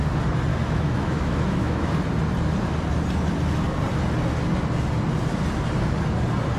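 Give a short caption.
Steady city road traffic with a continuous low engine hum.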